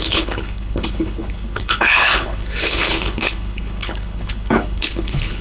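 Close-miked mouth sounds of eating rice and chicken curry by hand: wet chewing and small clicks, with a few louder bursts about two and three seconds in.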